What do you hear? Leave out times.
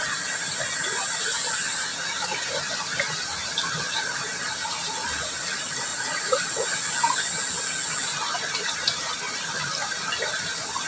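Water running in a small, fairly swift ditch: a steady even rush with scattered faint ticks and gurgles, and a thin high whine that comes and goes.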